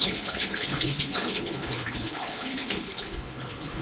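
Water splashing and trickling in many small irregular splashes, dying down near the end.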